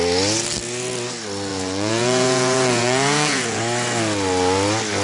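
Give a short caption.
Petrol string trimmer (whipper snipper) idling.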